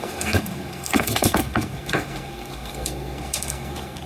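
Scattered sharp clicks and light handling noise as a roll of double-sided tape is worked and a piece is snipped off with scissors, with a quick run of the loudest clicks about one and a half seconds in.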